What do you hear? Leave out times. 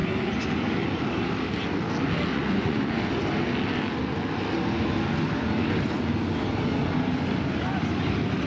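Several BriSCA F1 stock cars racing, their big V8 engines running together in a steady loud mix.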